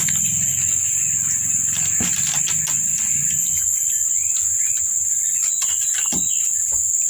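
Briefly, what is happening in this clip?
Insects give a steady, high-pitched drone throughout, while cats chew dry kibble close by in short, scattered crunching clicks.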